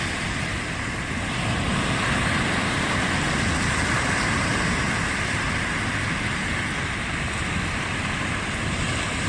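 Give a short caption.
Sea surf: small waves breaking and washing up the beach, with wind buffeting the microphone.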